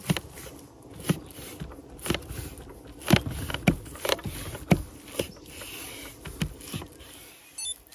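Meat cleaver cutting raw fat on a wooden cutting board: irregular knocks of the blade against the board, one or two a second, stopping about seven and a half seconds in.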